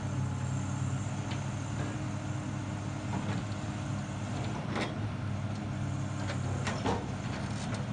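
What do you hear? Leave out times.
Excavator diesel engine running steadily under hydraulic load while its Hydremag RM hydraulic scrap shear cuts through the steel members of a truss.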